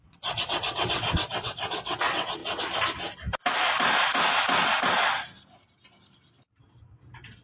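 Hand sanding: rapid back-and-forth rubbing strokes of abrasive on a hard surface, about six strokes a second, for about three seconds. After a brief break a denser stretch of rubbing follows and stops about five and a half seconds in.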